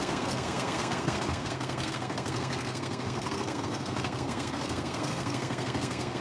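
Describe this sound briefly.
Mine-train roller coaster hauled up its chain lift hill: a steady low hum from the lift drive, over a fast, dense clatter of chain and track under the car.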